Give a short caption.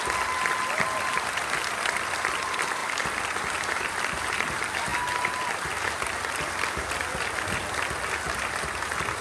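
An audience applauding steadily.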